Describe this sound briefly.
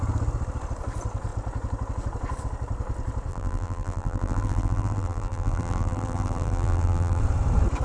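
Royal Enfield Himalayan's 411 cc single-cylinder engine running under way at low speed on a rough dirt track.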